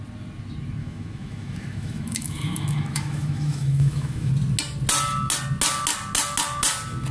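Hammer striking the aluminium rivet pins that hold a pedestal fan's metal blades to the hub: about eight sharp metallic blows in quick succession in the second half, each ringing briefly.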